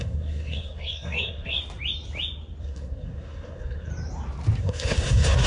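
A bird calls a quick series of six rising notes about half a second in. Near the end, water splashes and sloshes as hands wash green onions in a metal basin of water; this splashing is the loudest part.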